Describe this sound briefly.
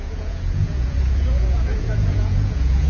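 A motor vehicle's engine running close by.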